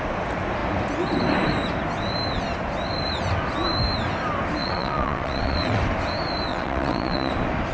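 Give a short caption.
A bird calling repeatedly.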